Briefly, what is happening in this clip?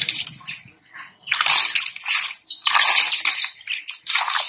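Hands splashing and rummaging through shallow muddy water and wet grass in irregular short bursts, with a small bird chirping a few short calls now and then.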